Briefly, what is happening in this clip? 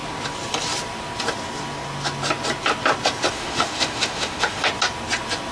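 Irregular clicks and light taps of paper and small crafting tools being handled on a work table.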